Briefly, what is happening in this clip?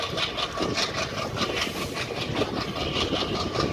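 Passenger train running, heard from an open coach door: the ALCO diesel locomotive chugging in a quick, even beat over the noise of the wheels on the rails.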